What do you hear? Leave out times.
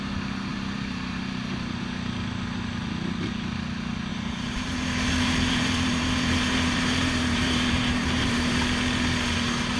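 ATV engine running at a steady cruise while the quad is ridden along a trail.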